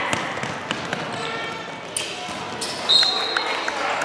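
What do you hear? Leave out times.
Youth basketball game on a hardwood gym court: the ball bouncing, players' and spectators' voices calling out throughout, and a couple of short high squeaks, echoing in the large hall.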